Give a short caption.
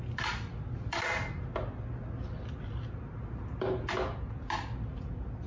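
Spoon spreading tomato sauce across a crust in a metal baking pan, scraping and tapping against the pan and the sauce bowl: about eight short scrapes and taps.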